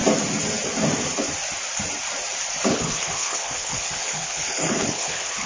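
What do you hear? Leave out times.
Steady sizzling hiss of onions frying in oil in a kadai, with faint soft scrapes and sloshes of a ladle stirring thick cooked dal in an aluminium pressure cooker.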